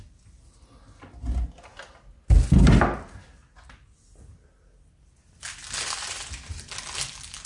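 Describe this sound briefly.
Unpacking noises: a bike trainer's frame and cardboard boxes being handled on a workbench, with several sharp knocks and thumps among long stretches of rustling and crinkling plastic wrapping and cardboard.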